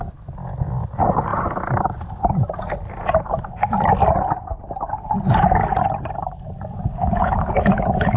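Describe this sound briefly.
Underwater sound picked up by a camera submerged on a reef.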